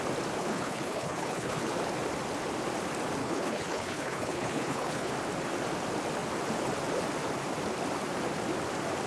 Laguna Negra, Picos de Urbion - Queda de agua, Laguna Negra
Queda de agua na Laguna Negra em Picos de Urbion. Mapa Sonoro do rio Douro. Waterfall at Laguna Negra, Picos de Urbion. Douro River Sound Map.
Covaleda, Soria, Spain, 16 April 2013